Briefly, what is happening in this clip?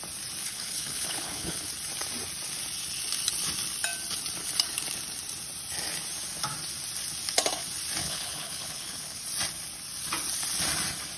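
Pork chops and vegetables sizzling steadily on a hot grill grate over open flames. A few sharp clicks and knocks break through as food is moved and placed with metal tongs.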